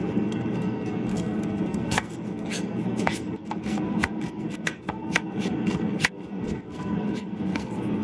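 Knife slicing through an onion onto a plastic cutting board: a string of sharp, irregular knocks, with the onion's papery skin being peeled and rustled at the start.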